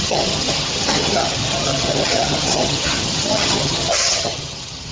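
Mutton and tomatoes sizzling in hot oil in a karahi, with a metal ladle stirring and scraping the pan in about seven sharp strokes, the loudest a little past four seconds in. The sound gets quieter near the end.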